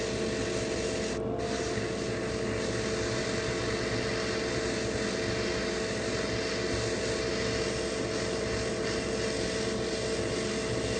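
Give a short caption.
Gravity-feed dual-action airbrush hissing as it sprays a fine dark pre-shade coat.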